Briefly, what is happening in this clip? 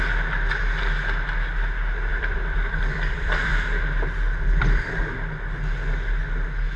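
Ice rink during hockey play: skate blades scraping and gliding on the ice, with a few sharp clacks, over a steady low hum.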